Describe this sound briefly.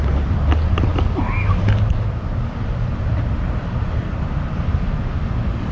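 Outdoor ambience dominated by a steady low rumble of distant road traffic.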